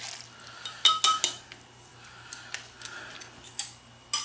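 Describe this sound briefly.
Wooden chopsticks stirring strained instant ramen noodles and seasoning powder in a ceramic bowl.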